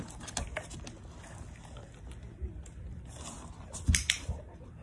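A dog taking a treat from a hand and chewing it, with scattered small clicks and two sharp, loud clicks a little after four seconds in.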